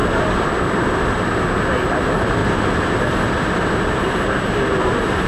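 Steady tyre and road noise with the car's engine, heard inside the cabin of a car cruising at highway speed, plus a thin, high, steady tone.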